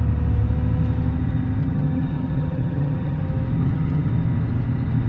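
A Caterpillar wheel loader's diesel engine running steadily, heard from inside the cab.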